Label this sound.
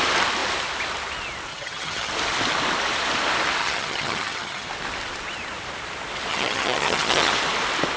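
ocean waves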